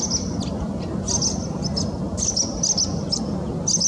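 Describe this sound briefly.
Birds chirping. The first part has thin, high chirps and scattered sharp ticks.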